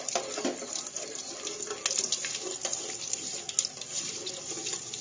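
Mustard and fenugreek seeds sizzling and crackling in hot oil in an enamel pot: a steady hiss broken by many quick pops, with a spatula stirring through the seeds.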